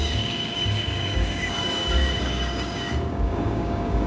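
Bandsaw with a narrow blade running and cutting curves in a timber board, a steady machine hum with a hiss from the cut. The cutting hiss stops about three seconds in while the saw keeps running.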